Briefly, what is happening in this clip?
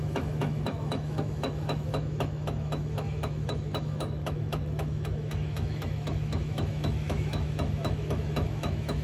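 Chipping hammer rapping on a weld bead to knock off the slag.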